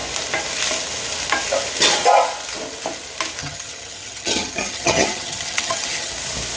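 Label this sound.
stirring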